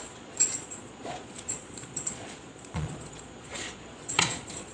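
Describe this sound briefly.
Hand kneading a dough of soaked flattened rice, potato and wheat flour in a steel plate, with irregular light clinks and taps against the metal.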